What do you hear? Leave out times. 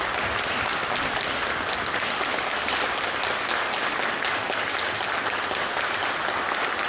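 Audience applauding.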